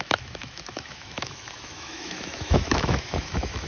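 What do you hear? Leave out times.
Rain falling steadily, with many sharp ticks of drops striking the plastic bag sealed over the phone's microphone.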